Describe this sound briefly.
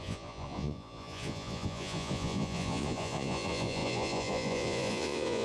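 A JR West 113 series electric multiple unit approaches and passes close, growing steadily louder.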